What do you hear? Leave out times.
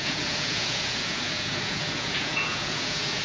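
Sawdust rotary drying line running, its centrifugal blower fan and ducts giving a steady, loud rush of air.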